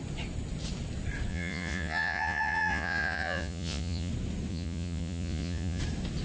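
A rooster crows once, a single drawn-out call of about two seconds a little over a second in, dropping in pitch at its end.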